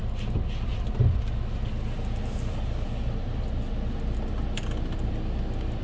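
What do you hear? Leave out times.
Water Wizard touchless car wash spraying the car, heard from inside the cabin.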